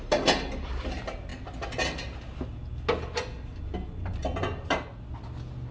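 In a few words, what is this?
exhaust pipe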